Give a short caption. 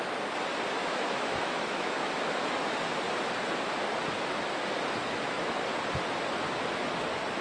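Spokane Falls and the fast river rapids below them, a steady, unbroken rush of white water.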